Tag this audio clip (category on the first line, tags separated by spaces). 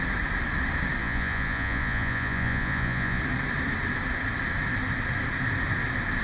Soundscapes > Nature
data-to-sound phenological-recording raspberry-pi alice-holt-forest Dendrophone modified-soundscape weather-data soundscape nature sound-installation field-recording